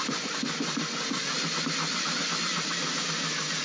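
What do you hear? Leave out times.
Milwaukee cordless drill boring into the plastic hull of a small boat.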